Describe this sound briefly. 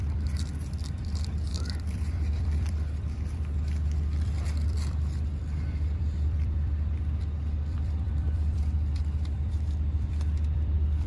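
Steady low machinery drone that holds level throughout, with scattered brief clicks and scrapes of gear being handled.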